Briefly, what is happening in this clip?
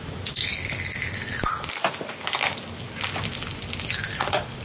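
Pop Rocks candy crackling and crunching in a child's mouth as she chews: scattered short pops and crackles.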